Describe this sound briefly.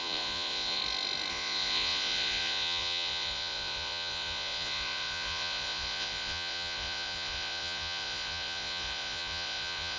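Home-built helium compressor for a Gifford-McMahon cryocooler, built around a hermetic compressor, running steadily.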